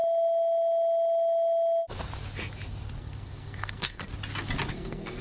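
A steady test-card beep at one pitch, cut off sharply about one and a half seconds in. Then outdoor background rumble with a few sharp metallic clicks as a steel cable bike lock is handled on a bicycle.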